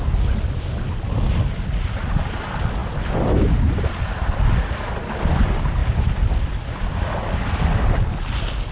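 Water rushing and splashing against a windsurf board sailing through chop, under a steady rumble of wind on the microphone, with a louder splash about three seconds in.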